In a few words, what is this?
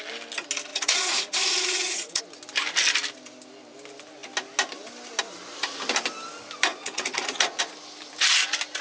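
electric ratchet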